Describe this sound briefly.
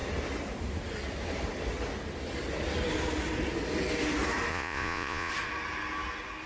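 Z2N double-deck electric train running along the platform and away, its traction motors whining over the rumble of wheels on rail.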